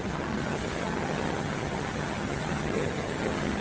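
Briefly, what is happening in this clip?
Small waterfall and creek cascading over rocks into a pool: a steady rushing of water.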